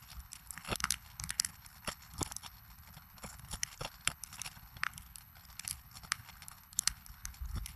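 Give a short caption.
Small campfire of twigs crackling.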